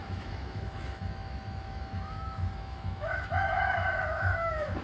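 A rooster crowing: a short note, then one long call about three seconds in that falls off at the end. Under it runs the steady hum of corded electric hair clippers cutting hair.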